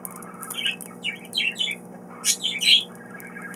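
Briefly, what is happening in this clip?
Pet birds chirping in several short runs of quick high chirps, with brief quiet gaps between them.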